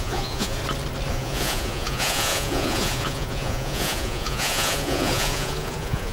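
A clay cooking pot of lamb stew gripped in a cloth and tipped out into an enamel bowl, with the broth sloshing and splattering into the bowl. Several short bursts of cloth rustling, two of them loudest, and small clinks of the pot.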